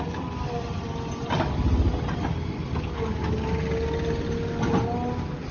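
JCB 3DX backhoe loader's diesel engine running under load while its backhoe bucket digs through rubble, with a steady whine over the engine. Two sharp knocks of the bucket, one near one and a half seconds in and one about four and a half seconds in.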